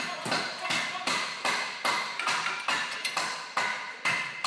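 Hammer blows on metal, struck steadily at about three a second, each ringing briefly.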